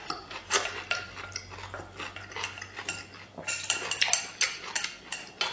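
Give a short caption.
Chopsticks clicking and scraping against a stainless steel bowl while eating.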